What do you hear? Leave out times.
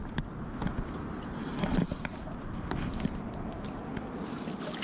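Knocks, clicks and thumps of handling on a wooden pier deck, with some water splashing, as a perch is landed with a landing net.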